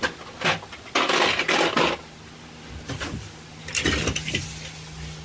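Toy cars clattering and knocking together as a box of them is rummaged through: a couple of knocks, then a burst of rattling about a second in, and a few more knocks later on. A low steady hum runs underneath.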